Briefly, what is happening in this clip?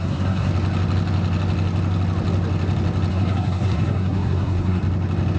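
Modified off-road 4x4 engines idling close by in a steady low drone.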